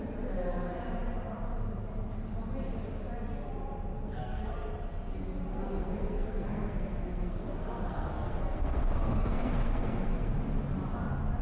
bus station, Muggia, Trieste, Italy - station hall ambience
Muggia, bus station, waiting for a lift to Lazaretto. station hall ambience, people talking, cafe is closed.
(SD702, DPA4060)